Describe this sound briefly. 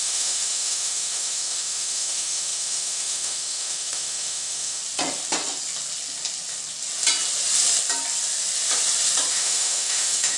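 Chopped onions sizzling in hot oil in the pot of a pressure cooker, a steady frying hiss, while a steel spoon stirs them and now and then knocks against the pot.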